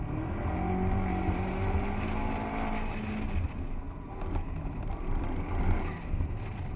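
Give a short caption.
Pontiac Solstice GXP's turbocharged 2.0-litre four-cylinder engine revving up and falling back again and again as the car is driven through an autocross course, heard from inside the open cockpit with the top down.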